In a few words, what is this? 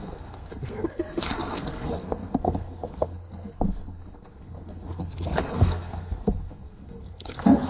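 canoe paddle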